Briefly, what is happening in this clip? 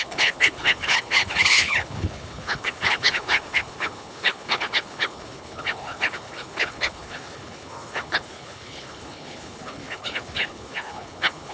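A flock of black-headed gulls calling.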